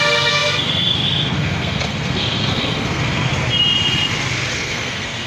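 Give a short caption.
Road traffic: engines and tyres rumbling steadily.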